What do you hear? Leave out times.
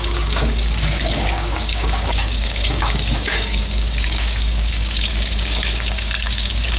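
Chunks of tuna frying in hot oil in a wok: a steady sizzle, with a few short taps and scrapes as a spatula turns the pieces.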